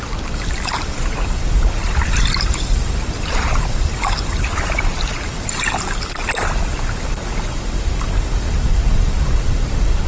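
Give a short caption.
Surf of low waves washing on a beach, a steady wash of noise under a low rumble that swells and eases, with scattered short, faint high ticks.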